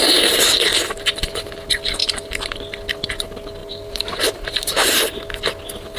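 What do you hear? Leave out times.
Close-miked mukbang eating: wet chewing and biting on bullfrog meat with many small clicks, and four louder slurps as enoki mushrooms are sucked from spicy broth.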